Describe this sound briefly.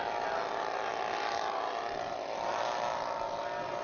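Large radio-controlled model jet, a scale de Havilland Vampire, flying past with a steady engine note.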